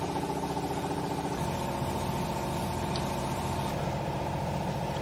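Hydraulic baler's electric motor and pump running steadily, a loud hum that shifts in tone about a second in and cuts off abruptly near the end.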